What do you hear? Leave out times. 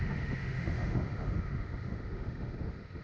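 A 1977 Honda CB125 twin's four-stroke parallel-twin engine running under way, with wind buffeting the microphone.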